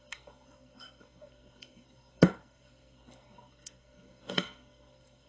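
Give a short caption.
Chopsticks clicking and tapping against a plate of watermelon cubes while people chew.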